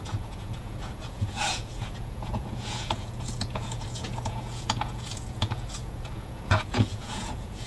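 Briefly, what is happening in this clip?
Hands handling thick grey cardboard box walls on a cutting mat: irregular rubbing and scraping of board, with scattered light knocks, over a steady low hum.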